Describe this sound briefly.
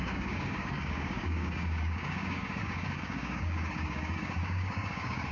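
Small petrol engine running steadily, driving a horizontal ribbon-blade feed mixer, with a strong low hum.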